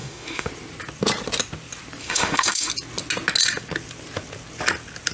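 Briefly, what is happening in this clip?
Scattered small clicks, taps and scrapes of pliers and chainsaw parts being handled during assembly of the saw's clutch and chain-brake side.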